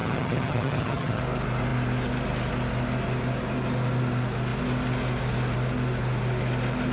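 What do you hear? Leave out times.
Husqvarna YTA24V48 riding lawn tractor's V-twin engine running at a steady speed with the mower blades engaged, cutting grass.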